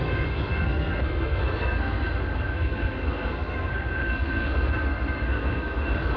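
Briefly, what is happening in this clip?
Norfolk Southern intermodal freight train rolling along the rails: a steady low rumble with thin, steady high tones held above it.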